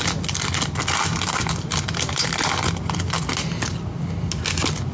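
A Donruss Optic trading-card pack being torn open and its wrapper crinkled by hand: a dense run of crackles for the first three seconds or so, then a few scattered ones as the cards come out.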